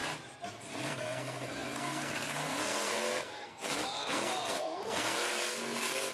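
Monster truck engine revving hard, its pitch climbing and falling again and again, with a brief dip about four seconds in.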